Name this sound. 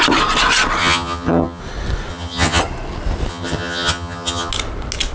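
spoon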